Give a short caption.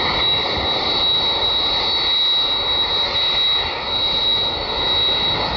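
Jet engines of a Boeing 767 freighter taxiing at low power.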